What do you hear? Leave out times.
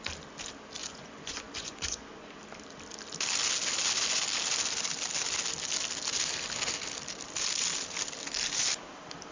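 A metal spoon clicks and scrapes against a plastic food container as cooked rice is scooped in and mixed with ketchup.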